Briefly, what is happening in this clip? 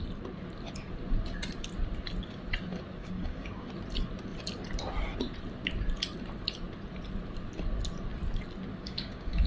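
A person eating chicken by hand, close to the microphone.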